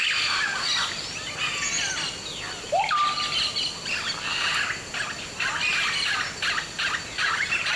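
Amazon forest ambience with many short, high chirps and calls. About three seconds in, one louder call rises and then holds a steady note briefly.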